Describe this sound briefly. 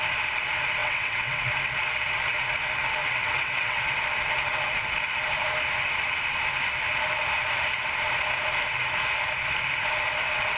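Steady wind and road noise of a 2012 Mercedes-Benz C250 Coupe driving at speed on a highway, an even hiss that does not change.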